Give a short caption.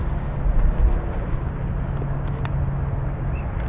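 Crickets chirping steadily in a regular high-pitched pulse.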